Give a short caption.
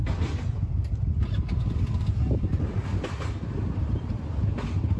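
Several motorcycle and scooter engines running at idle close together, a steady low rumble, with occasional knocks and people talking in the background.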